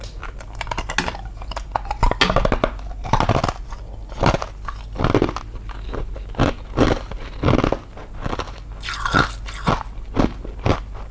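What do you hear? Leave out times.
A person biting and chewing hollow ice.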